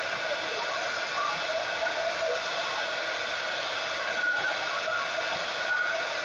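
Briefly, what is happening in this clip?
Handheld embossing heat tool running steadily, a fan hiss with a steady whine on top, blowing hot air over an ink-soaked card that is too wet and is being dried.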